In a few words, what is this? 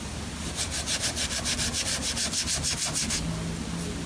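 paintbrush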